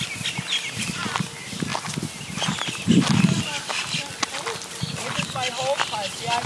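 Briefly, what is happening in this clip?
A horse walking with a child on its back, its hooves falling softly and irregularly on grass and gravel.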